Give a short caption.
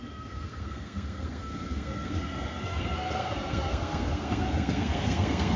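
DART electric multiple unit pulling out of the station: its traction motors whine, rising in pitch as it gathers speed, over the clatter of the wheels on the rails.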